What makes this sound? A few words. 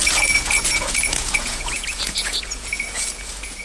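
dog bell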